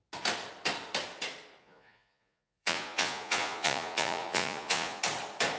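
Hammer blows on a hollow steel door frame, seating a metal anchor clip in the jamb, each strike ringing briefly. A quick group of about four blows, a pause of over a second, then a steady run of blows about three a second.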